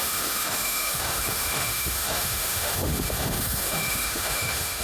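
Steam locomotive 5917, a D59 class 2-8-2, working slowly with about two exhaust chuffs a second over a steady hiss of steam. A thin, steady high-pitched tone runs through the hiss.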